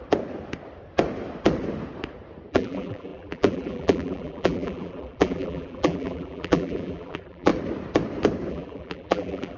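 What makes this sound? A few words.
firework cake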